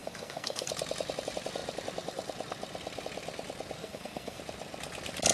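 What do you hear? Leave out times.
An engine running steadily with a fast, even knocking beat.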